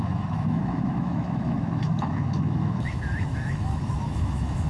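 Steady low outdoor rumble of golf-course ambience, with a few short high chirps about two-thirds of the way through.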